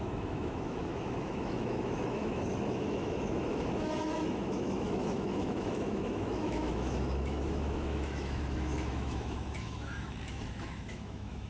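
Philippine National Railways diesel train passing, its rumble swelling to a peak about halfway and then fading. It gives a short horn toot about three and a half seconds in, and wheels click over rail joints through the second half.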